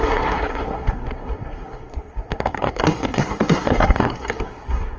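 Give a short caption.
Fireworks display.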